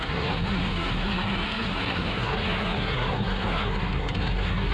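Heavy rain clattering on the roof and windshield of a Suzuki Esteem, heard from inside the cabin as a dense, even downpour over the low rumble of the moving car.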